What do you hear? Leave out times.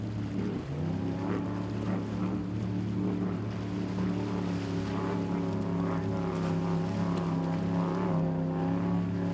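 Mercury Racing 300R outboard on a Velocity race boat, running hard at speed with a steady engine note over water and spray noise.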